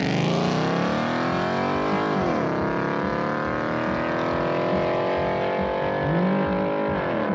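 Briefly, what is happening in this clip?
Drag-racing cars' engines at full throttle accelerating down the strip. After a sudden brief dip, engines rev up at the starting line and launch, the pitch climbing steeply and dropping back at each gear shift.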